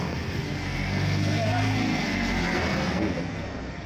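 A motor running with a low hum, swelling louder through the middle and fading again toward the end.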